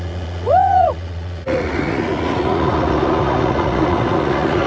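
Helicopter running on the ground, heard from inside the cabin: a low steady hum with a short rising-and-falling squeal about half a second in, then from under two seconds in a loud, steady rushing of engine and rotor.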